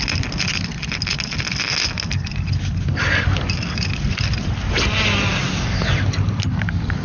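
Lure and baitcasting reel being handled, then cast: small clicks and rattles from the treble-hooked topwater bait and the reel, then the reel spool whirring as line pays out during the cast, and a single sharp click near the end.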